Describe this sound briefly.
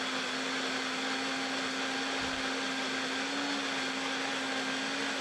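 Countertop blender motor running steadily, pureeing a thick mixture of soaked mustard seeds and vinegar.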